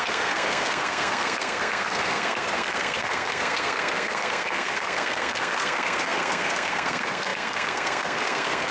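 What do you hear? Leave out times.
Concert audience applauding.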